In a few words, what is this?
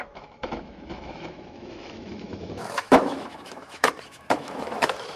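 skateboard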